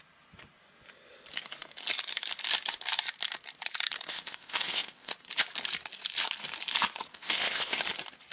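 Foil wrapper of a trading-card pack torn open and crinkled by hand: a dense crackling that starts about a second in and keeps going until shortly before the end.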